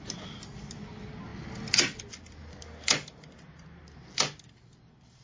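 Hand staple gun firing staples through carpet covering into a wooden subwoofer box: three sharp snaps, a second or so apart.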